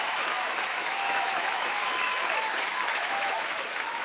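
Steady applause from a crowd, with short rising and falling voice-like calls over the clapping.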